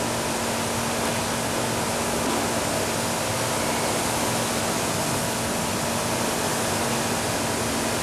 köln, neumarkt, u-bahn - workers cleaning stairs
köln neumarkt, u-bahn, subway passage, sunday night, workers cleaning stairway with high pressure cleaner